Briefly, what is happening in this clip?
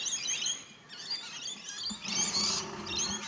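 A flock of lorikeets calling in a dense, continuous, high-pitched chatter.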